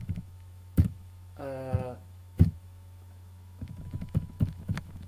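Computer keyboard being typed on: two sharp key strokes about a second and a half apart, then a run of lighter key clicks, over a steady low hum. A brief vocal hum comes between the two strong strokes.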